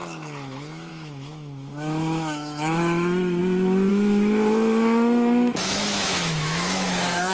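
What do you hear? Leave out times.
Peugeot 306 rally car engine revving hard on a tarmac stage. The note climbs under acceleration and dips as the driver lifts and changes gear, with tyre squeal, over several short passes that cut abruptly from one to the next.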